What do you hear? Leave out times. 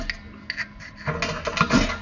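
Repeated rasping scrapes of a striker on a ferro rod, throwing sparks onto a fire-starter cube.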